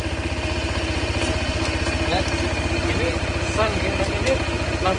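Honda PCX 160 scooter's single-cylinder engine idling with a steady, even low pulse.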